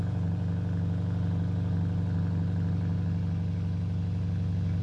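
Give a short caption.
Exhaust of a 2013 BMW 550i's N63 twin-turbo V8 with the mufflers deleted, on a cold start at freezing.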